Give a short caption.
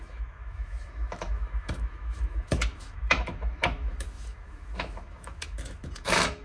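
Scattered light clicks and ticks of a hand driver with an Allen socket turning and tightening the screws of a jacking puck on the underside of a car.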